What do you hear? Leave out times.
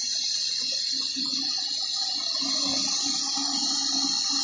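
Steam hissing steadily from a meths-fired Gauge 3 live steam model of a Stanier 8F locomotive.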